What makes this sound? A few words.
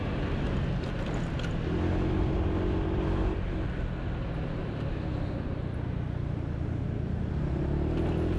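scooter engine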